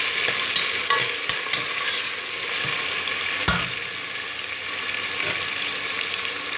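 Chopped tomato and onion frying in hot oil in a stainless steel pot, a steady sizzle that eases slightly as a spoon stirs through it. There is one sharp click about three and a half seconds in.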